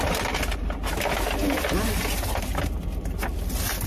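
Paper takeout bag and plastic food wrapping being handled and unwrapped: a run of rustles and crinkles, with a brief faint low tone about halfway.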